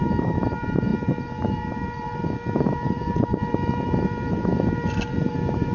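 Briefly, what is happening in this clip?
Outdoor tornado warning siren sounding a steady tone.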